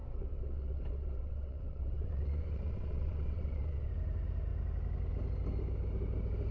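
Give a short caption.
Harley-Davidson V-twin motorcycle engine running loud and steady while being ridden slowly, with a deep rumble.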